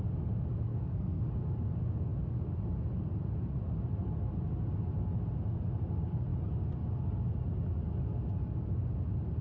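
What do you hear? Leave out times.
Steady low rumble of airflow and jet engines inside the cabin of a Boeing 787-8 descending on approach with flaps extended, with a faint steady tone above it.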